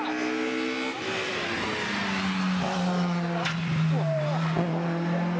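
Rally car engine running hard at high revs as it approaches, its note stepping down to a lower steady pitch about one and a half seconds in and holding there.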